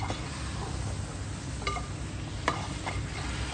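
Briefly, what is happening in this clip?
A spoon stirring and scraping a pot of mutton korma frying in oil, with frequent short scrapes and knocks over a continuous sizzle.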